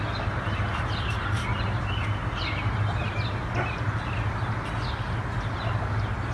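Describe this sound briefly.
Outdoor ambience: small birds chirping over and over in short, falling notes, over a steady low hum.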